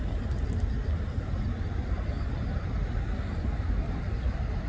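Steady low rumble of a moving vehicle, with road and wind noise.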